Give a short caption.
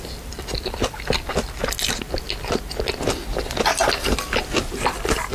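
A person eating close to the microphone: repeated crunchy bites and chewing.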